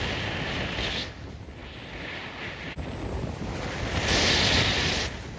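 Gusty storm wind buffeting the microphone, a steady rushing roar that eases about a second in and picks up again near the end.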